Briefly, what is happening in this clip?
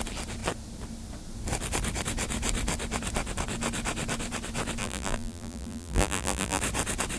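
A nail file rasping against the tips of natural fingernails in quick back-and-forth strokes, shaping the nails. It comes in three quiet runs of rapid strokes with short pauses between them.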